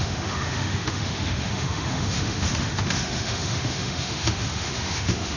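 Steady low rumble of an indoor kiddie carousel ride running, with scattered faint clicks over a noisy arcade background.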